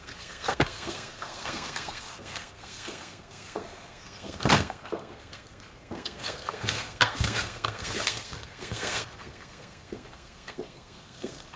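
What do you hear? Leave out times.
Gloved hands rubbing seasoning into a split raw pig carcass.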